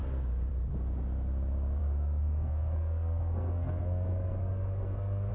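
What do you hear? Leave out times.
Car engine pulling through the gears while driving, its note rising under acceleration and dropping back several times, over a steady low drone of road and wind noise.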